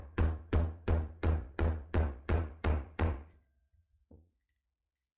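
About ten even hammer blows on a steel drift, roughly three a second, driving a Triumph Trident T160 rocker shaft home into its aluminium rocker box through a sleeve tool that compresses the shaft's O-ring oil seal. One faint knock follows about three and a half seconds in.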